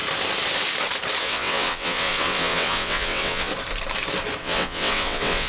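Thick catering-grade aluminium foil crinkling and crackling as it is folded and crimped shut by hand around a packet of ribs.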